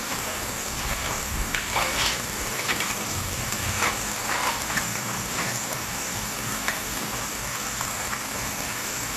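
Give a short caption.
Curry frying and sizzling in a metal pot on a gas stove while a metal spoon stirs it, with scattered clicks.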